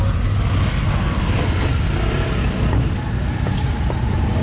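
Busy street ambience: a steady low rumble of road traffic, with a few sharp clicks of metal tongs working on a griddle.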